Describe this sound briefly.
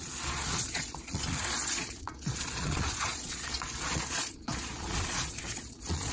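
Wet squishing of a minced pork mixture kneaded by a plastic-gloved hand in a stainless steel bowl, in uneven repeated squeezes.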